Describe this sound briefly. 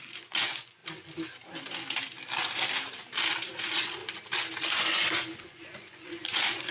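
Plastic instant-noodle packets crinkling and rustling in irregular bursts as they are torn open and handled.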